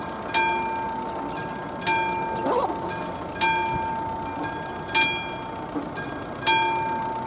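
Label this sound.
crossing bell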